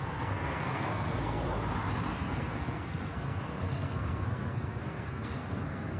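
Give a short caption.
Loaded biomass hopper wagons rolling slowly along the track, a steady rumble of wheels on rails.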